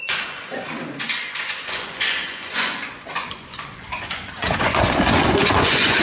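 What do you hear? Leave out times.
Dogs barking in kennel runs.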